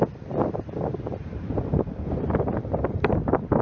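Wind buffeting the phone's microphone: an uneven low rumble with many short, irregular gusts.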